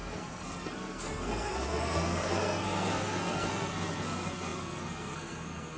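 Wheel loader's diesel engine running, revving up with a rising pitch about a second in, then holding a steady drone as the machine drives and turns.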